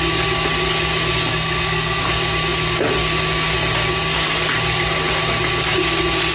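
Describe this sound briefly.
Cardboard box and foam packing being handled while a 3D printer is unboxed.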